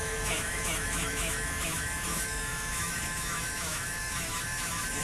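Small battery-powered electric eraser buzzing steadily, its hum broken by repeated short scrubbing strokes against the charcoal paper about twice a second.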